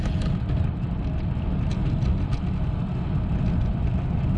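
Wind buffeting the microphone of a chest-mounted camera on a moving road bike: a steady low rumble.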